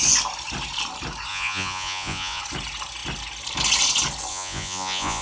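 Espresso machine steam wand hissing loudly, then cut down sharply about half a second in to a quieter rushing with a fast low pulsing, about four beats a second. A brief loud burst of hiss returns around three and a half seconds in.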